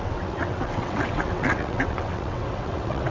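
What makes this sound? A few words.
duck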